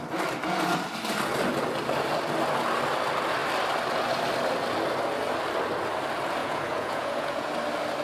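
Handheld stick blender running steadily, its blades churning soaked almonds, dates and water in a plastic jug to make almond milk.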